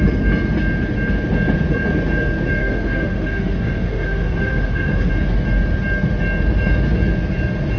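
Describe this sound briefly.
Freight train rolling through a level crossing: a continuous low rumble of wagons on the rails, with a steady high-pitched ringing tone above it.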